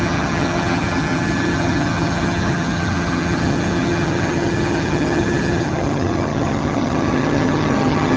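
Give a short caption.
A 22 hp Sonalika compact tractor's engine running steadily as it drives a rear-mounted rotary tiller through the soil.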